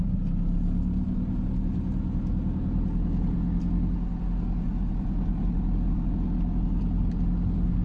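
Mahindra jeep's engine running at a steady, even drone, heard from inside the cab as it drives along a grass track.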